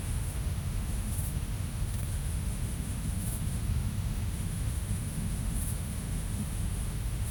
Soundscapes > Nature
20250905 22h28 Gergueil Garden ambience DJI single
Subject : Ambience recording from a garden in Gergueil. Recorded from under a wheel barrow. Date YMD : 2025 September 05 Location : Gergueil 21410 Bourgogne-Franche-Comte Côte-d'Or France Hardware : Dji Mic 3 internal recording. Weather : Processing : Trimmed and normalised in Audacity.